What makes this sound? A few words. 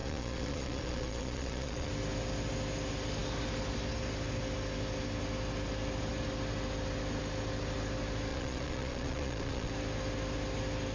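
diesel engine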